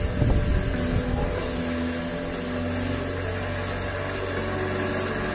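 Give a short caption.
Homemade electric lawn mower running and cutting dry grass as it is pushed, its motor humming.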